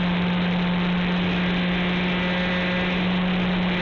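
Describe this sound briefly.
Motor and propeller of a model airplane running at a steady, constant pitch, loud and close to the onboard camera, with a rush of air noise over it.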